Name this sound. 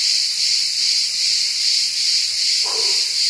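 insects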